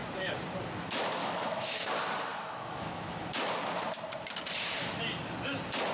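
Glock 40 MOS 10mm pistol fired four times at an unhurried, aimed pace, the shots coming one to two and a half seconds apart. Each is a sharp crack with an echoing tail off the walls of an indoor range.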